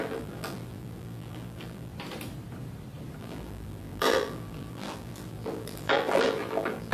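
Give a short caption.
Scattered clicks and knocks as plastic stormtrooper armor pieces and clamps are handled and clamped down on a wooden workbench.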